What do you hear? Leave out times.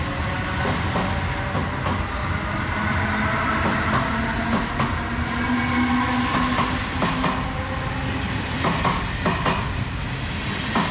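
NS ICM 'Koploper' electric intercity train running past along a station platform.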